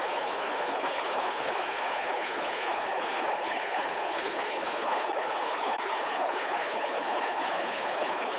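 Freight wagons of a long mixed freight train rolling past close by: steady, unbroken noise of steel wheels running on the rails.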